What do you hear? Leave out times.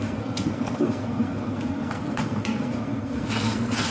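Kitchen cooking sounds: a few sharp knife clicks.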